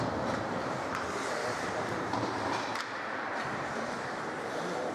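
Ice hockey play in an arena: skates scraping and carving the ice in a steady rolling rush, with a couple of sharp clacks about a second in and about three seconds in, echoing in the rink.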